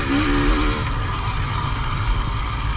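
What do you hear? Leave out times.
Off-road motorcycle engine under race load, revving up and easing off again and again as it climbs through the gears.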